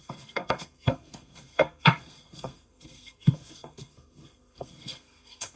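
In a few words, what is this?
kitchen handling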